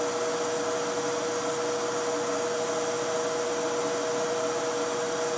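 Steady whirring of a soldering-bench fume extractor's blower, with a constant two-note hum under an even rush of air.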